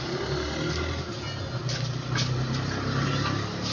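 A steady low engine rumble, like a motor vehicle running, with a few faint clicks over it.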